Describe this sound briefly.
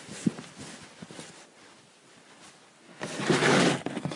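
Handling noise of a phone held against a polo shirt.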